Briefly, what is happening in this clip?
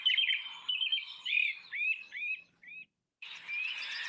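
Several small songbirds chirping and trilling in a busy, overlapping chorus of quick high notes.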